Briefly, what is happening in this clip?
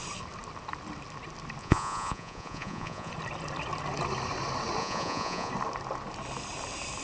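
Underwater scuba breathing.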